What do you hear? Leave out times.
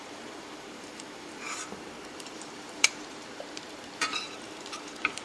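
Shami kababs sizzling gently in hot oil in a steel frying pan while a metal spoon lifts them out.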